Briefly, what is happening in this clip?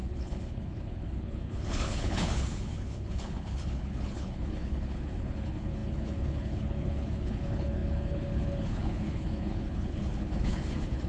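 Scania OmniCity city bus on the move, heard from inside the passenger saloon: a steady low engine and road rumble with frequent rattles and knocks from the bodywork and fittings.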